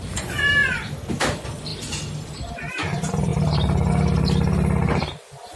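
A sleeping black dog snoring: a low rumbling snore at first, then from about three seconds in a long, loud, rattling snore that stops suddenly near the end.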